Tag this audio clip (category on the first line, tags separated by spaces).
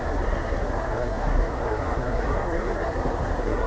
Soundscapes > Nature
alice-holt-forest meadow natural-soundscape nature phenological-recording raspberry-pi soundscape